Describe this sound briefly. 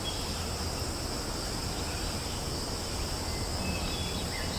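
Steady, high-pitched insect drone, likely cicadas or crickets, with a few faint short chirps scattered through it and a low rumble underneath.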